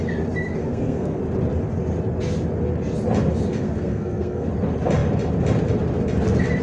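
Inside a MAZ-105 city bus: steady diesel engine and running noise, with the cabin rattling. A few short squeaks come near the start, and knocks follow at about two, three and five seconds in.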